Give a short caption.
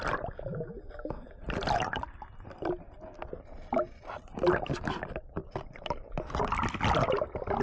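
Water sloshing and gurgling in irregular bursts.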